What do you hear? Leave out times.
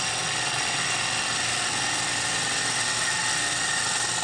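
Turning tool cutting a spinning wooden bowl on a lathe: a loud, steady hiss of shavings peeling off the wood. It breaks off in several brief pauses, where the tool lifts from the cut and only the lathe's faint hum remains.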